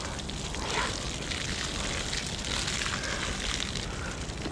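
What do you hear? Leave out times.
Water from a garden hose splashing and pattering over a man's head and face as he cools off under it.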